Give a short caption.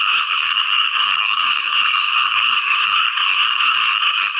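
Khiat i-mo frogs (เขียดอีโม่) calling for mates after rain: a continuous, dense, rapid croaking chorus.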